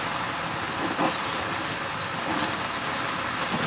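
Steady hissing of nettle leaves steaming in a black iron kadai over a wood fire, with one short, slightly louder sound about a second in.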